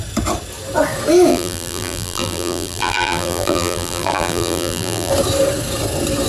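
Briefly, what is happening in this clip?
Wooden spoon stirring a metal saucepan of melting butter, sugar and syrup, with scattered clicks and knocks of the spoon against the pan.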